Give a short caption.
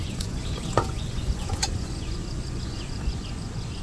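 Rural outdoor ambience.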